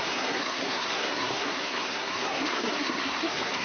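Creek water flowing steadily.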